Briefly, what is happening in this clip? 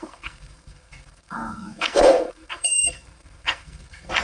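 Scattered clicks and rustling from a circuit board and multimeter probes being handled.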